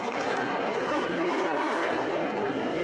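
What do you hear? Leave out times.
Lockheed Martin F-22 Raptor in flight, its twin Pratt & Whitney F119 turbofan engines making a loud, steady jet roar.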